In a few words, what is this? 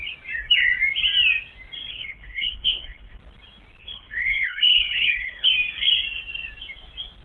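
songbird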